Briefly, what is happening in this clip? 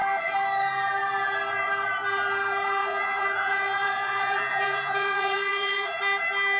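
Several ambulance sirens sounding together.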